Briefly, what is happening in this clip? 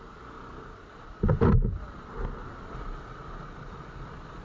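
Motorcycle riding over a rough, stony dirt road: steady engine and wind noise, broken by sharp knocks and jolts as the bike hits bumps.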